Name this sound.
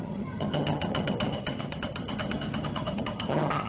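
metal rod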